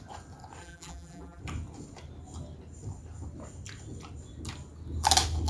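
Close-up mouth sounds of someone eating a fried kerupuk cracker: soft crunchy chewing with scattered small cracks, then a loud crisp bite into the cracker a little after four and a half seconds in, followed by more crunchy chewing.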